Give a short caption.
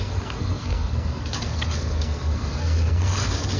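Outdoor garden ambience.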